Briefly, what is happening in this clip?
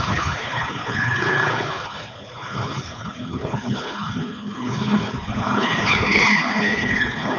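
Motor scooter running at low speed as it rides around a cone course, its engine noise swelling and fading.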